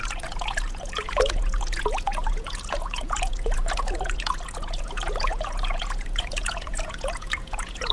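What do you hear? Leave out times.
Water sloshing and trickling as a brown bear swims and moves through it.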